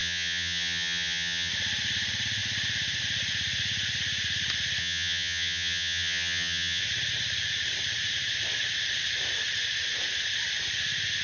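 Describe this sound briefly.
Dense, steady chorus of insects, an unbroken high-pitched hiss, over a low steady hum.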